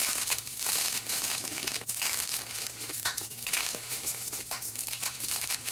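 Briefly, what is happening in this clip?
Blocks of dyed chalk being snapped and crushed in the hands, crunching and crumbling into pieces and powder with a continuous run of sharp cracks and crackles.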